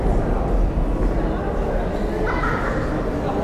Waiting in the station for the Metro train to arrive, and then the train arriving. You can hear the nice sounds of people in the space, and the acoustics of the station, and the sounds of trains arriving on more distant platforms. The recording was made with on-board EDIROL R09 microphones.